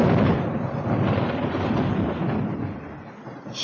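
Rumble of thunder, loud at first and dying away over about three seconds.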